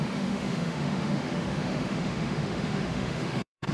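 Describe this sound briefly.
Vehicle engine running steadily, heard from inside the cab while driving, with tyre noise from the wet road.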